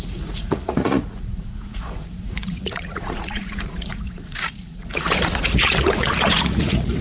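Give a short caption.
Kayak paddle strokes in calm water: irregular splashes and drips as the blades dip and lift.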